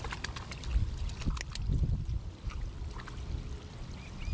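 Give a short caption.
Shallow seawater sloshing and trickling as someone wades and picks up shellfish, over a steady low rumble.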